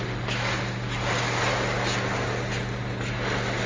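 A rug dragged across a laminate floor, a continuous scraping rustle, with a few faint clicks and a steady low hum underneath.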